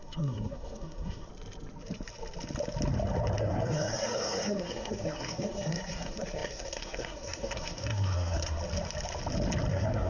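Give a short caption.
Underwater sound picked up by a diver's camera: a scuba diver breathing through a regulator.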